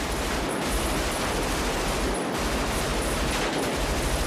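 Sustained automatic rifle fire in a street gunfight: a dense, continuous stream of shots.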